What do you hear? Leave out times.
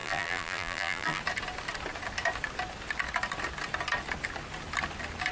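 Light rain on a clay tile roof.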